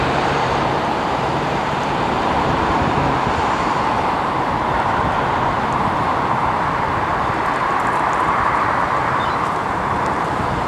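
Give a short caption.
Boeing 787-8 Dreamliner's twin turbofan engines at approach power as the airliner passes low on final approach.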